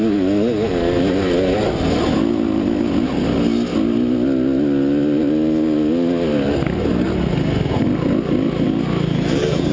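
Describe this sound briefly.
Off-road motorcycle engine running hard on a trail ride, its pitch rising and falling over and over as the throttle opens and closes.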